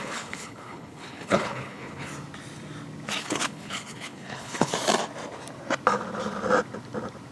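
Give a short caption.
Handling noise from a cardboard coin presentation folder being shifted and turned in the hand.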